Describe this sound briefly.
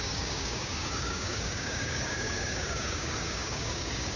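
Steady city street ambience: a constant rushing hiss with a low rumble underneath, and faint tones that rise and fall.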